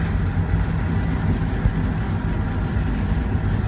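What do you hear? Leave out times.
Steady rumble of a car driving through heavy rain on a wet road, heard inside the cabin: engine and tyre noise with rain hiss.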